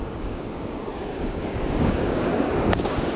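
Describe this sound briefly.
Surf washing up on a sandy beach, with wind buffeting the microphone in a low rumble.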